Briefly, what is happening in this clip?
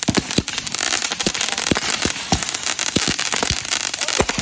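Consumer fireworks going off: an irregular run of sharp pops and bangs over a steady crackle.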